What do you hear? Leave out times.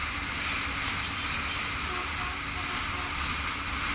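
Wind rushing over the microphone of a camera on a Yamaha FZ25 motorcycle, with its single-cylinder engine and road noise running steadily underneath at highway speed.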